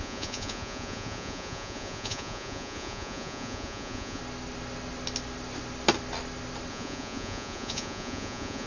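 Computer mouse clicks, mostly in quick pairs, coming every second or two, the sharpest a little past five and a half seconds in, over a steady low hum.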